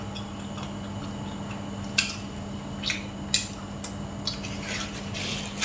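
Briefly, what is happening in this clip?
Chopsticks clicking and scraping against ceramic bowls and plates while eating, in short irregular taps, over a steady low hum.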